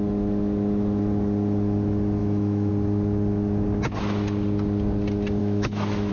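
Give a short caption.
Boat's outboard motor running at a steady cruising pitch.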